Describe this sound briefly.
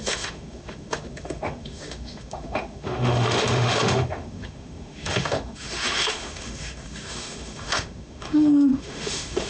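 Domestic sewing machine stitching a zipper onto vinyl in short runs.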